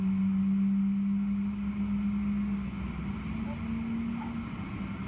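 Steady drone inside the cabin of a Boeing 777-300ER on the ground, a strong low hum at one pitch with a second slightly higher hum joining about two and a half seconds in, and faint voices.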